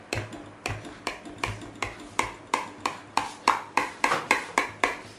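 Kitchen knife sawing down through a baked tajine in a glass baking dish, its edge clicking against the glass with each stroke: a run of short, ringing clicks, about three a second, quickening as the cut goes on.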